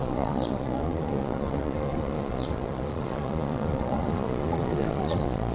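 City street ambience: a steady rumble of passing traffic with the voices of passers-by in the background, and a few short, high, falling chirps.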